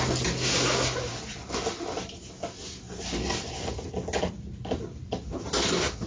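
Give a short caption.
A monitor's cardboard box and its packing being handled and turned over: irregular rustling and scraping broken by scattered knocks and bumps.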